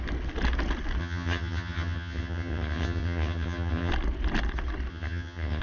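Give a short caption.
Mountain bike riding over a dirt singletrack: a steady rumble of wind buffeting the camera microphone mixed with tyre noise, and now and then a sharp knock or rattle as the bike hits bumps.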